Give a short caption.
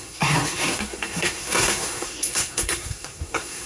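Irregular knocks, clicks and rustles of someone moving through a cluttered kitchen and handling things on the counters and in the cabinets.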